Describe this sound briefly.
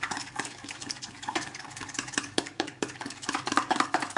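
A fork beating an egg, flour and honey batter in a plastic tub: rapid, uneven clicking and tapping of the fork against the plastic.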